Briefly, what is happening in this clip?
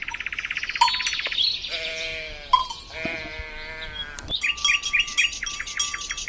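Alpine pasture ambience.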